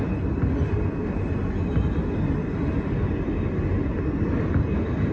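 A Kawasaki R160B subway train running through the tunnel: a loud, steady, low rumble from the wheels and motors on the track.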